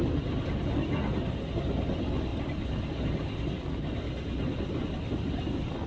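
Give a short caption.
LXD2 narrow-gauge diesel locomotive running along the track: a steady rumble of engine and wheels.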